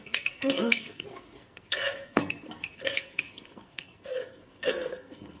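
Close-miked eating of creamy spaghetti: chewing with several short hummed "mmh"s of enjoyment, and light clicks and clinks of forks.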